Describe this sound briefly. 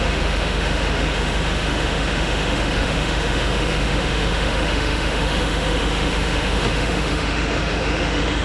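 Truck engine of a Nissan Cabstar-mounted Multitel MT222AZ boom lift running steadily, driving the lift's hydraulics while the boom is lowered.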